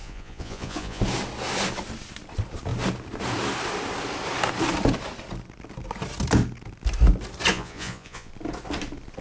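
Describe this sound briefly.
A cardboard box being opened and handled, with foam packing sheets rustling and sliding, and several knocks of the box against the desk.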